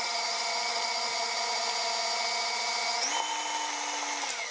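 KitchenAid tilt-head stand mixer's motor whining steadily with the head raised and the paddle spinning clear of the batter. Its pitch steps up about three seconds in, then slides down and fades as the motor winds down near the end.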